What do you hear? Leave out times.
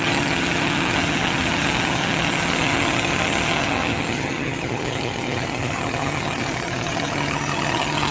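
Solis tractor's diesel engine working under load as it pulls a tined cultivator through hard, stony soil.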